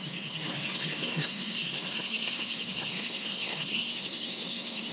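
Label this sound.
insects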